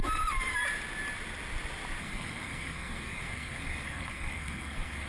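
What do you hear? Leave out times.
Wind buffeting the microphone of a camera on a moving bicycle.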